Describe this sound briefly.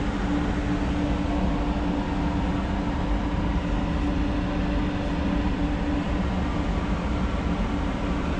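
Paint spray booth ventilation fans running: a steady airy rumble with a constant low hum.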